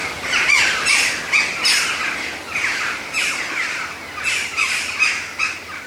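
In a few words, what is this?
birds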